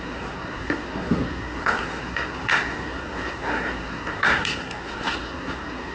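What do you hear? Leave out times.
Irregular knocks, clicks and scrapes of a small submersible aquarium pump, its hose and cord being handled and shifted about against the inside of a hard empty bowl.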